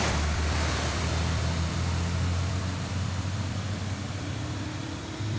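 Heavy truck passing close by: engine running and tyre and road noise, loudest at first and fading gradually as it moves away.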